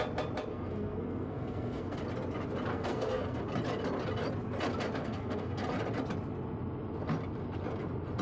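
Hydraulic rock breaker on a Sany excavator hammering rock. Rapid clacking blows come about six a second at the start, then looser, scattered strikes, all over the steady running of a diesel engine.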